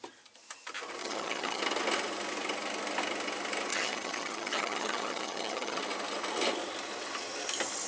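Bench pillar drill press switched on about half a second in, its motor then running steadily.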